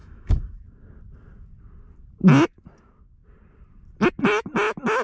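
Mallard duck call blown close by: one loud quack about two seconds in, then, about a second before the end, a fast run of quacks at about four a second. A short knock comes just after the start.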